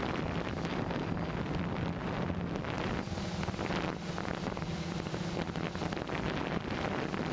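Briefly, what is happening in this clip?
DJI Phantom quadcopter's electric motors and propellers humming steadily, picked up by the onboard camera.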